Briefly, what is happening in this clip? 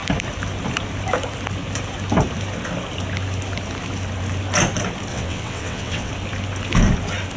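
Floodwater sloshing and splashing around a man wading chest-deep, with scattered knocks and a few sharper thumps as he works at a flooded house's door, over a low steady hum.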